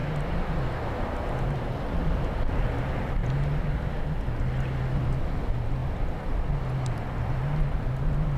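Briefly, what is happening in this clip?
Fishing boat's diesel engine drones steadily as the boat motors past, over water rushing at its bow, with wind buffeting the microphone.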